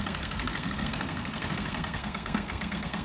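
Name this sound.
tractor engine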